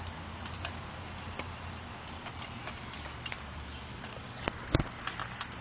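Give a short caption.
Rottweiler eating dry dog food from a pan: scattered crisp crunches and clicks that come in clusters.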